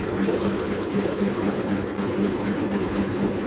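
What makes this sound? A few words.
hum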